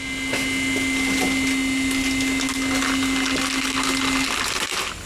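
Plastic bag crinkling and rustling as it is handled, over a steady electric machine hum that cuts off about four and a half seconds in.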